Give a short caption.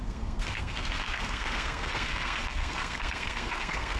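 Mountain bike tyres rolling and crunching over a gravel trail, with wind rumbling on the microphone.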